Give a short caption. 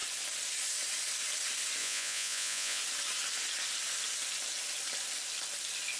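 Salmon fillets sizzling steadily in a hot nonstick frying pan as they sear.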